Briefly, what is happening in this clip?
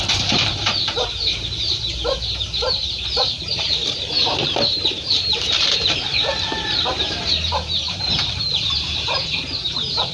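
Birds chirping in the background.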